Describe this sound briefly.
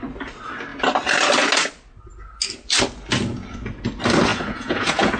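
Small parts and containers being handled and rummaged through on a workbench: irregular clicks, knocks and rustling.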